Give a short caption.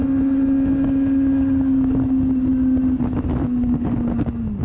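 Yamaha R6 inline-four engine running under way.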